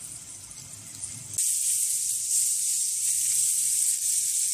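Leek boxes pan-frying in oil, a steady loud sizzle that starts suddenly about one and a half seconds in as water is sprayed into the hot pan and turns to steam. Before it there is only a quieter low rumble.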